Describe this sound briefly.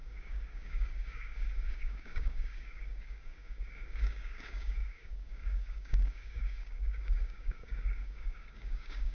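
Snowboard riding through deep powder, heard on an action camera: a steady low rumble of the board in the snow and wind buffeting the microphone.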